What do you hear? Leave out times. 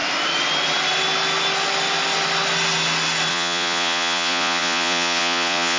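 Corded circular saw cutting an elm board: the motor spins up with a rising whine and runs steadily, stops suddenly with a thump and a few knocks.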